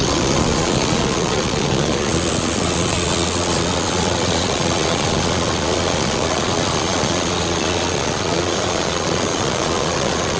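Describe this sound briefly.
Amada FO CO2 laser cutting machine running: a steady, even machine noise with a low hum underneath.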